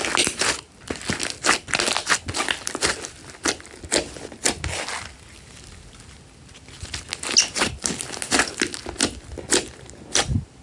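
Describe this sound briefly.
Slime with small beads mixed in being stretched, peeled off a table and pressed by hand, giving sticky crackles and sharp pops in clusters, with two short quiet pauses.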